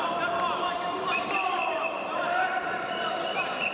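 Crowd of spectators shouting and calling out at once, many voices overlapping and echoing in a large sports hall, with two short sharp knocks about half a second and one and a half seconds in.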